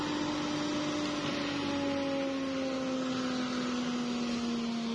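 Electric blower fanning an oil-fired burner that heats a powder-coating oven, running steadily: a rushing of air and flame under a motor hum that slowly sinks in pitch.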